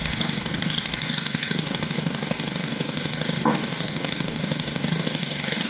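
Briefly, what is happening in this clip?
Gas-powered Stihl extended-reach hedge trimmer working a hedge.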